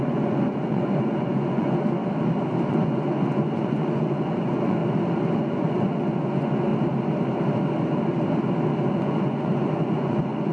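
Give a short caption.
Steady cabin noise of a Southwest Airlines Boeing 737 in cruise flight, heard inside the passenger cabin: an even rush of airflow and engine drone with a faint steady hum running through it.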